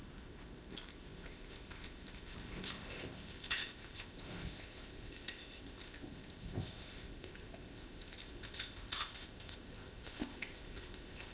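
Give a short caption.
Close-up sounds of a person eating soft cheese-topped stuffed sweet potato.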